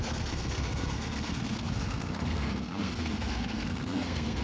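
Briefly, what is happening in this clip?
A loud engine running close up, with a rough, rapid firing throughout.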